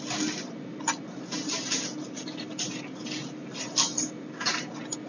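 Computer mouse in use: short scraping swishes as it slides over the desk, with a few sharp button clicks, over a faint steady electrical hum.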